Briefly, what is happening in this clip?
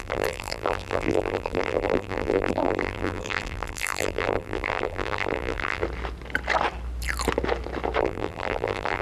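Close-miked biting and chewing of sauce-glazed crispy fried chicken (KFC smokey barbecue chicken): many sharp, irregular crunches from the coating as it is bitten and chewed.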